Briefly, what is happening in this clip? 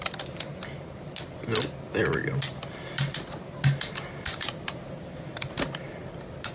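Brayer rolling acrylic paint across a gel printing plate, the tacky paint giving an irregular run of sharp clicks and crackles.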